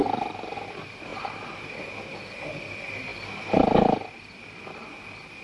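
An animal calling: a short call just after the start, then a louder, deeper grunt lasting about half a second around four seconds in, over the hiss of an old film soundtrack.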